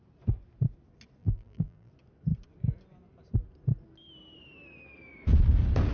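Deep thumps in pairs, about one pair a second, then a high whistle falling slowly in pitch, cut off near the end by a loud pyrotechnic explosion from a staged outdoor show.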